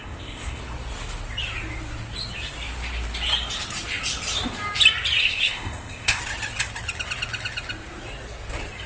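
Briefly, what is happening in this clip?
Caged budgerigars chirping and chattering in short, scattered calls, with wing flutters and several sharp clicks.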